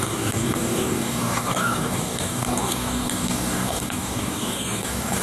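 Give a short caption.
Outdoor ambience: a steady low rumble with a faint, thin, high steady tone, broken by about a dozen sharp, irregular clicks.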